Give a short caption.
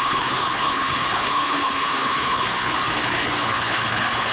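Ducati 748's 90-degree V-twin engine running hard at high revs, over a loud rushing noise.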